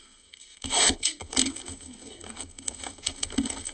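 Hands rubbing and shifting a cardboard trading-card box, a scratchy rustle with a couple of sharp clicks about a second in.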